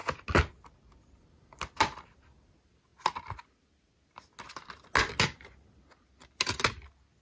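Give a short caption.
A plastic DVD case and its cardboard slipcover being handled: a string of sharp clicks and taps with short scraping rustles between them.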